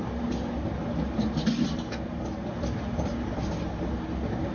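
Steady low machinery rumble with a faint hum, with a few light clicks and splashes from hands working at a water test tank.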